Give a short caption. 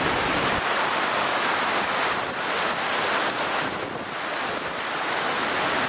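Waterfall and river rapids: a steady, loud rush of fast water pouring over rock.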